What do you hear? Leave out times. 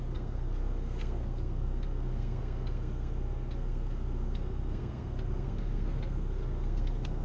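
Diesel engine of a 2015 Kenworth T680, heard from inside the cab, running steadily at low speed while the truck is maneuvered.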